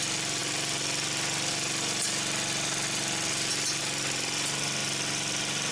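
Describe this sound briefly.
Craftsman Eager 1 edger's small 3.8 hp Tecumseh single-cylinder engine running just after starting.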